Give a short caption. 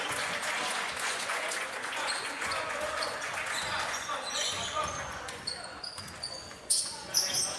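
Basketball game sounds in a gym: a ball bouncing on the hardwood court, sneakers squeaking and players and spectators calling out.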